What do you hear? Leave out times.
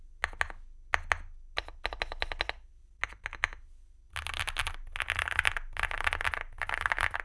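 Typing on a Leobog Hi75 mechanical keyboard with KeyGeek x MZ Y3 linear switches and XDA-profile PBT keycaps, a sound its owner calls creamy and smooth.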